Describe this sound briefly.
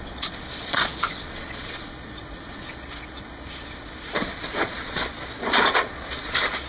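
Irregular small clicks, taps and light rustles of hands handling wires, diode leads and a soldering iron at a bench vise.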